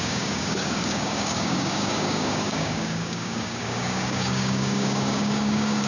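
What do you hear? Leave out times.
A car engine running.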